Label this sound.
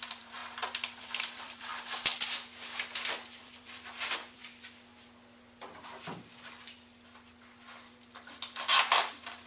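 packaging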